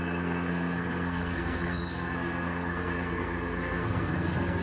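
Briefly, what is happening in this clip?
Tormach PCNC 1100 CNC mill cutting aluminium with an end mill under flood coolant: a steady machining hum with several held tones and a spray-like hiss.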